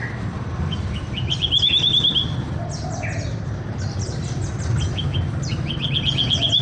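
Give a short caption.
Caged magpie-robin calling.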